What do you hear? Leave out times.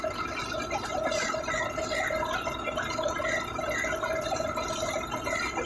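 A quiet stretch with faint high tones.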